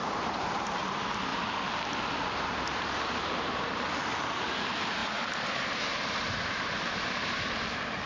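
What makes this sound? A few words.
traffic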